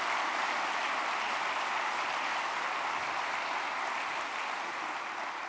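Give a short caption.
Audience applauding in a large hall.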